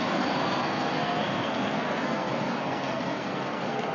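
Steady murmur of a large indoor basketball crowd filling a packed arena, with no distinct cheers or impacts.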